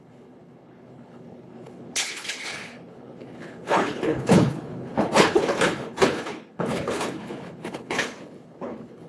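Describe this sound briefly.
Hammer driving a chisel into the rusted sheet-metal floor pan of a 1963 Chevy C10 cab, cutting it out: sharp metallic blows in irregular runs.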